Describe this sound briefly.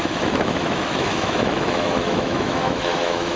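Eurocopter AS532 Cougar twin-turbine military helicopter hovering low: a loud, steady rotor and turbine noise that holds without a break.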